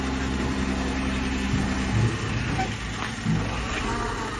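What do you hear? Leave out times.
Heavy truck's diesel engine running steadily under load.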